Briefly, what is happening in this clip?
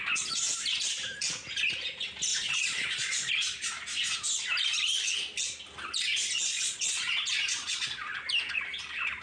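A flock of budgerigars chattering without a break, a dense stream of overlapping high chirps and squawks.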